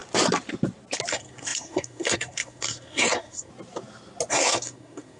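Hands handling and opening a cardboard trading-card box: a string of short cardboard rubs and scrapes, with a few longer, louder swishes in the second half as the box is worked open.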